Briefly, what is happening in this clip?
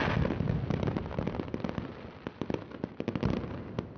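Fireworks.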